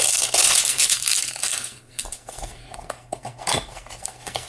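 Cellophane wrapper of a trading-card cello pack crinkling as it is torn open and pulled off, loudest in the first two seconds, then fading to a few faint rustles and clicks as the cards are handled.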